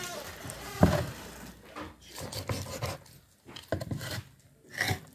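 A knife cutting up a hare carcass on a wooden cutting board. One sharp chop strikes the board about a second in, followed by scattered softer knocks and scraping.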